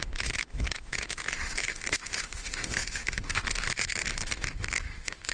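Dense, irregular rattling and knocking from a micro camera strapped to a running dog's harness, jolting with each stride, over low wind rumble on the microphone.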